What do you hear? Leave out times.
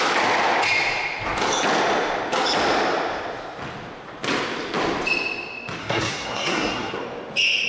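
Squash rally.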